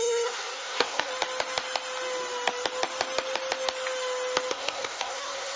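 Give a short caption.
Wood-carving chisel cutting into a wooden door panel.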